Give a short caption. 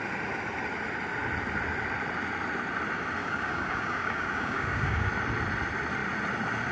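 Water splashing steadily over a low rock weir into a pond.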